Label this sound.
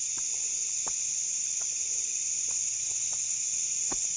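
insects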